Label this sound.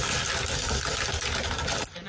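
chip bag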